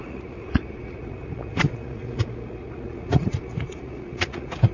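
Cats' paws and claws on a carpeted cat tree: a scattering of light knocks and scratchy clicks as they step about and paw at the perches for treats. A steady low hum runs underneath.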